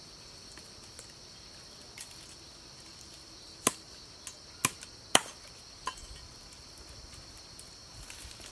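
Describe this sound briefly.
A broad-bladed knife chopping vine strands on a wooden stump block.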